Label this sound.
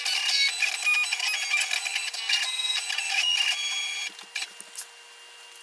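cutting plotter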